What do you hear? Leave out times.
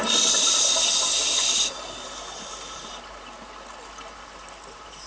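Underwater water sound: a noisy wash that swells and ebbs.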